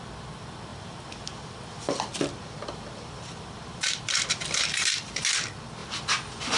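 Small metal screws clinking as a hand picks through an open box of them: a couple of clicks about two seconds in, then a quick run of clinks for a second or so, and two more near the end.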